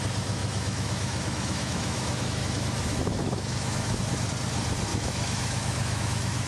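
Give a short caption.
Steady low rumble of a BNSF train's diesel locomotives running, with a faint hiss of wind.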